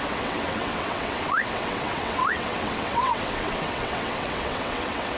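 Steady rush of a flowing river. Three short rising whistles sound about a second apart over it.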